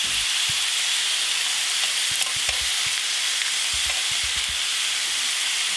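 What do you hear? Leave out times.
Beef patties and freshly added raw bacon strips sizzling steadily in a hot ridged grill pan.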